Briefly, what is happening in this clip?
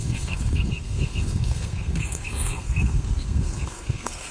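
Outdoor lakeside ambience: faint birds chirping over a steady hiss.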